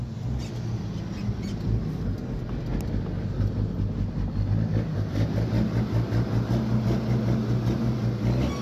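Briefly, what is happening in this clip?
Semi-truck diesel engine pulling through the gears.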